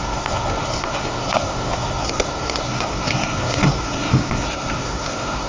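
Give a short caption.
A pit bull chewing a whole raw chicken.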